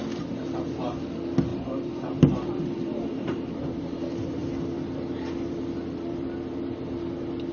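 Outdoor sports-field ambience during a soccer match: a steady low hum with faint voices in the distance, broken by two sharp knocks about a second and a half and two and a half seconds in, the second the louder.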